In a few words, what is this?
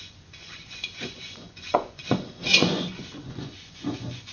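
brush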